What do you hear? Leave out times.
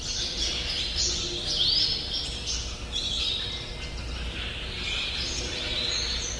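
Small birds chirping over and over, short high calls that sweep up and down, over a steady low hum.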